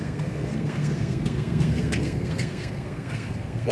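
Low rumbling outdoor background noise that swells a little in the middle and fades again, with a few faint clicks.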